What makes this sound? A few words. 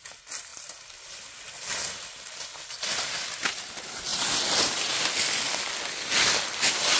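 footsteps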